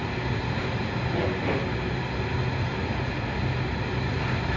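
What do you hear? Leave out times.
Loaded wagons of a long freight train rolling past at speed: a continuous rumble with clusters of wheel clatter over rail joints.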